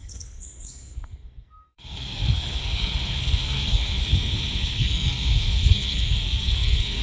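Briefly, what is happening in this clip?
Birds chirping, short high calls, over low wind rumble on the microphone.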